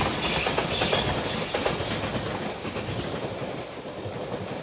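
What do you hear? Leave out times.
A JR Shikoku express train passing close by at speed.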